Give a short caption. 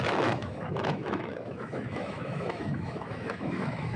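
Motorcycle riding at cruising speed.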